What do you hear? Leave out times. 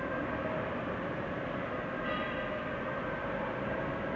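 A steady mechanical drone with several held tones running through it, unchanging in level.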